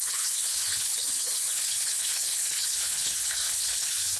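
Liver pieces frying in oil on a tawa: a steady sizzle with a few faint pops.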